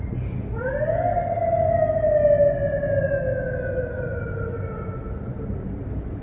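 A siren out in the city gives one wail: it rises quickly, then slowly falls away and fades over about four seconds. Under it is a steady low rumble of distant traffic.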